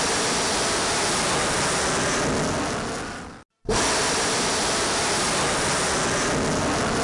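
Ballistic missile's rocket motor firing at launch from a railway car: a loud, steady rushing roar that starts suddenly. It dies away toward three and a half seconds in, breaks off, and comes back at full strength.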